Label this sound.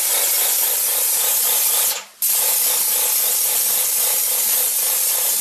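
paint sprayer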